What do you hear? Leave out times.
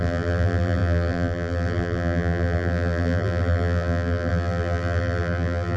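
Claas Lexion combine harvester and a Fendt tractor with a chaser bin working close by while harvesting barley: a loud, steady machine drone.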